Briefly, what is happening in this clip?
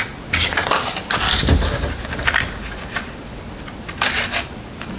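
Cardstock being handled on a cutting mat.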